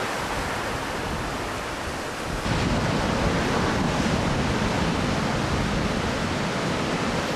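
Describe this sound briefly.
Ocean surf washing and breaking in a steady rush, with some wind on the microphone.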